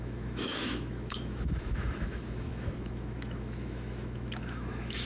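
A person eating spicy noodles: soft wet chewing and mouth noises, with a short loud intake of air about half a second in and noodles slurped in near the end.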